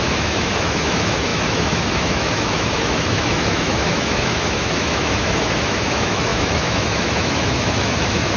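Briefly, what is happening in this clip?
Waterfall pouring: a steady, even rush of falling water close by.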